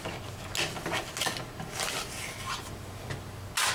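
Small screws and drive parts being handled: a few light clicks and clatters as the screws are picked up from a desk, then one sharper clack near the end as a part is set against the Blu-ray drive.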